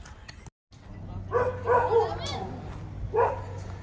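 A dog barking among children's shouting voices, starting after a brief silence about a second in.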